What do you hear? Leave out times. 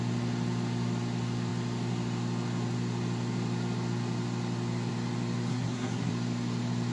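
Hamilton Beach countertop microwave oven running mid-cycle, a steady electrical hum with a low buzzing tone.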